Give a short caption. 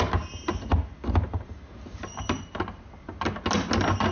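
Repeated metal clanks and knocks from a homemade rebar door latch being handled and worked, its steel bolt sliding and striking its guides, in bursts with short pauses.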